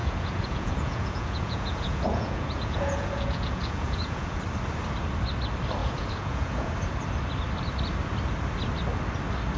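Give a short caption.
Steady low background rumble.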